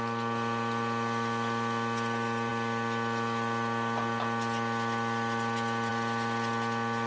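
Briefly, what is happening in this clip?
A steady, unchanging low hum with many even overtones, and a couple of light clicks of tools on the sheet-metal casing.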